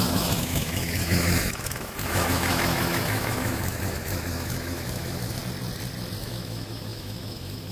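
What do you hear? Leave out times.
Briggs & Stratton single-cylinder engine of a walk-behind lawn mower running steadily under load while cutting grass.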